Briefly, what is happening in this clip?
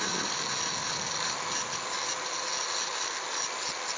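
Electric angle grinder running with its abrasive disc grinding steel from a used car spring, a continuous high whine and grinding rasp.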